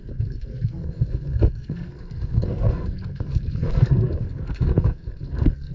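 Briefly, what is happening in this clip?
Muffled underwater rumble with gurgling bubble bursts from a scuba diver, heard through an underwater camera housing, with scattered sharp knocks.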